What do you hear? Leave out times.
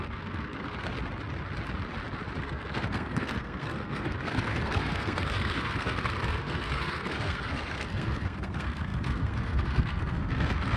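Steady road noise of a car driving along a paved road: an even hiss of tyres and wind.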